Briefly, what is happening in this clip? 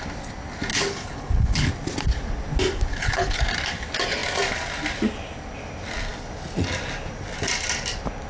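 Miniature schnauzer nosing a plastic cup about on carpet to get pretzels out of it: irregular plastic clicks, knocks and rustles as the cup tips and rolls.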